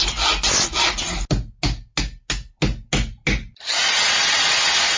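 Workshop tool sounds: scraping and rubbing, then a run of quick sharp strokes, about three a second, then a power tool running steadily with a high whine for about a second and a half before it cuts off.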